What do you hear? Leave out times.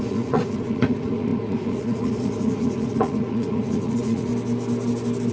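A steady low hum, with a few scattered light knocks and taps and faint rubbing as a wooden walking stick is handled and dabbed with a paint-soaked sponge.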